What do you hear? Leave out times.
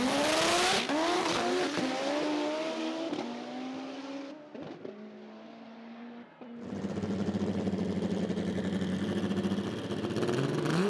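High-revving Honda drag-race engines launching hard down a quarter-mile strip. Each run rises in pitch through several gear changes. Three or four runs come one after another, separated by brief quieter gaps.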